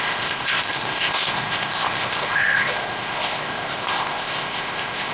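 Dry leaves and bamboo strips burning in an open cooking fire, crackling with sharp snaps in the first second and a half, then a softer, steadier crackle.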